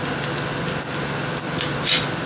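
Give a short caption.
A handful of light, sharp clicks and taps of hard plastic model-kit parts being handled and pressed together.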